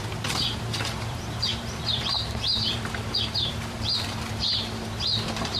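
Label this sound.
duckling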